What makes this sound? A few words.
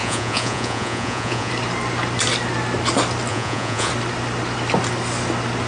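eating noodles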